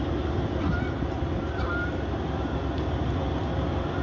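Diesel locomotives of a standing Amtrak passenger train idling: a steady low rumble with a faint high whine over it.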